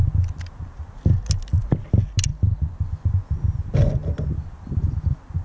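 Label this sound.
air rifle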